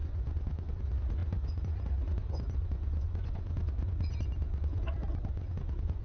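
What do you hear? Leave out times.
Fishing trawler's engine running at sea: a constant low rumble with a dense, rapid crackle over it, wind and motion buffeting the microphone.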